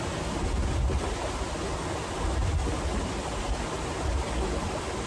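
Steady rushing and splashing of a rock waterfall spilling into a backyard swimming pool, with a few soft low bumps.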